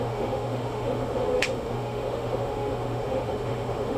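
Steady room hum, like a fan or air conditioner, with a single short tick about one and a half seconds in.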